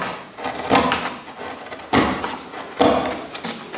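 Hand carving chisel cutting into soft wood-pulp ornament, three sharp strokes about a second apart, the last the loudest.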